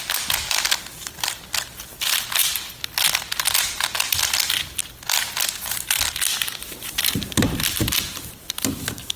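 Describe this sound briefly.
Plastic speed cubes, a 3x3 and a 4x4, being turned fast by hand: rapid runs of clicks and clacks from the layers snapping round, in uneven bursts with short pauses.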